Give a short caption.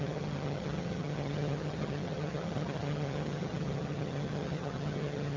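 Formula 1 cars' turbocharged V6 hybrid engines running as the field pulls away from the starting grid, heard as a loud, steady, dense drone.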